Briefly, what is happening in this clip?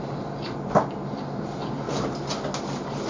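Eating sounds: a man chewing grilled hokke and rice.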